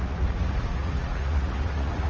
Brussels, Quai à la Houille, the fountain